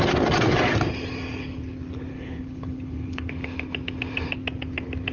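Rustling for about a second, then a low steady hum under a run of short sharp clicks that starts about three seconds in and gets quicker.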